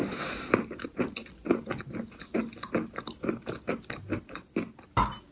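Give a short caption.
Chalk coated in clay paste crunching and crumbling as a rapid, uneven run of small crackles.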